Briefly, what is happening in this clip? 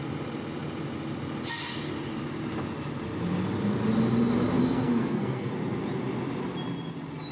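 Diesel garbage truck engine revving up and down repeatedly as it drives the hydraulic arm that lifts and dumps a cart into the hopper, with several short air-brake hisses.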